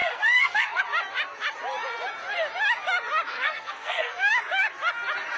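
Several people laughing hard in quick, high-pitched, overlapping bursts.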